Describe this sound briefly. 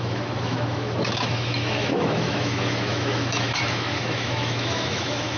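Scattered sharp clinks and knocks.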